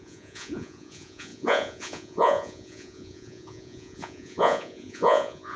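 A dog barking twice in two pairs, short loud barks about two and a half seconds apart between the pairs.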